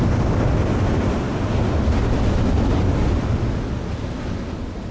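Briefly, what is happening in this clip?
Sea surf breaking on a beach.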